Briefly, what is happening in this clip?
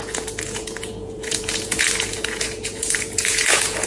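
Cadbury Old Gold Original chocolate bar's wrapper crinkling and crackling in the hands as it is peeled open, in irregular clusters of crackles with short pauses between. A faint steady hum runs underneath.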